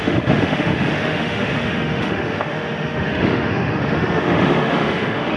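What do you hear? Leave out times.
Motorcycle engine running steadily while being ridden, with wind noise over the helmet-mounted microphone.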